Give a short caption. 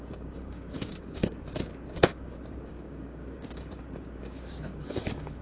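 Irregular clicks, taps and knocks of small hard objects being handled, some in quick clusters, over a low steady hum.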